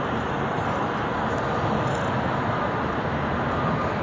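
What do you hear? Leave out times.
Steady outdoor ambient noise: the distant, even hum of city traffic far below, with no distinct events.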